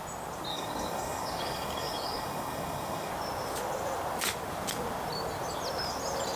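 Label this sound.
golf club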